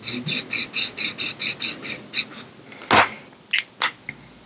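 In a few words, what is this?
highlighter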